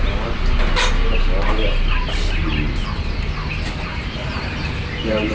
後壁湖門市, Hengchun Township - Morning at the convenience store
Morning at the convenience store, traffic sound, Bird cry, Dog barking
Hengchun Township, Pingtung County, Taiwan, 23 April 2018